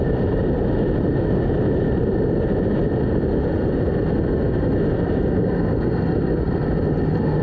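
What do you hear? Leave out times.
Yamaha MT-10's inline-four engine running at road speed under a loud, steady rush of wind on the microphone.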